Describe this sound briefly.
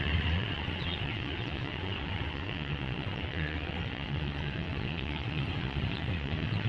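RGE 20 diesel-electric locomotive with a coal train approaching from a distance: a low steady rumble over open-air hiss, with short high chirps on top.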